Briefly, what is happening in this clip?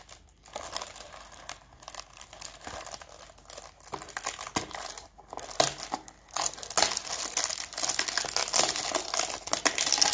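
Clear cellophane wrap on a cardboard tea box crinkling and tearing as it is handled and peeled off.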